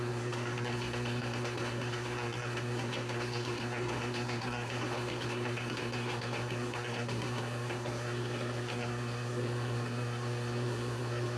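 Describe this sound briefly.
Steady low hum of aquarium equipment running.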